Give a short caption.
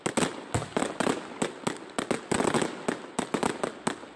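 Aerial fireworks bursting in a dense, rapid barrage of bangs and crackles.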